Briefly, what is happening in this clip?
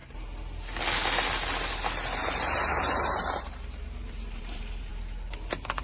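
Car tyres rolling over objects and crushing them, with crackling and scraping over the low sound of the car's engine running.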